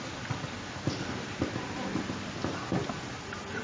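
Hoofbeats of a cantering show jumper on sand arena footing, a string of dull thuds about every half second.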